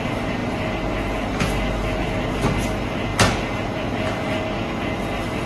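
A low steady hum with a few faint taps of a chef's knife on a plastic cutting board while trimming skin off raw chicken. The clearest tap comes about three seconds in.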